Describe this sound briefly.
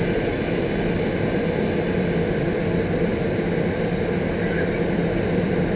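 Steady rushing noise of a vertical indoor skydiving wind tunnel's airflow and fans, running at flight speed, with a low steady hum under the rush of air.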